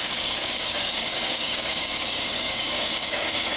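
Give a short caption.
CNC plasma cutter torch cutting metal plate: the plasma arc gives a loud, steady hiss.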